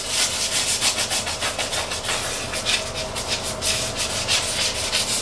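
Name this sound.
scrub brush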